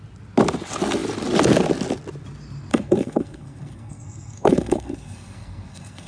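Garden soil scraped and dug through for about a second and a half, then freshly dug potatoes dropped into a plastic basin: three quick knocks, then one sharp, loud knock.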